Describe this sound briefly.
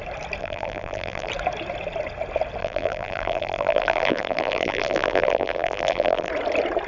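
Water rushing and bubbling around a camera held underwater beside a boat hull: a dull, steady, turbulent rush heard from under the surface. It starts abruptly as the camera goes under and stops abruptly as it comes out.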